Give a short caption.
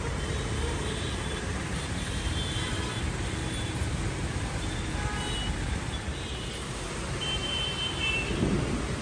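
Heavy rain falling over city road traffic: a steady hiss of rain and wet road noise, dotted with short car horn toots.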